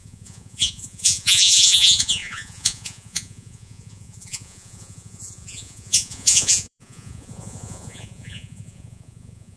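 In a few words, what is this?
budgerigar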